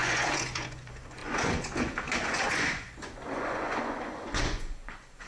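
Sliding glass door being slid open and then shut, a rolling scrape on its track, ending in a sharp knock with a low thud near the end as it closes.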